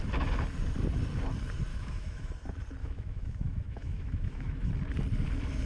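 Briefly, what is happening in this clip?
Heavy wind buffeting on an action camera's microphone as a Cannondale F-Si mountain bike descends a dirt trail at speed, with tyre noise on the dirt and now and then a sharp rattle or knock from the bike over bumps.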